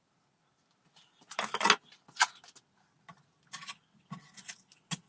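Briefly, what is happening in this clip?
Scattered clicks, knocks and light metallic clinks as a rifle barrel and wooden gunstock are handled and fitted together in a bench vise.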